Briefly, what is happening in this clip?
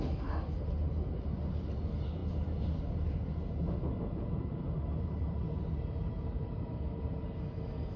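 Inside a Bern S-Bahn commuter train under way: a steady low rumble of the running train, with a faint steady whine above it.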